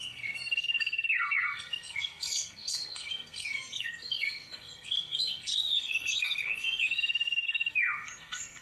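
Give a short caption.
Common iora (cipoh) singing.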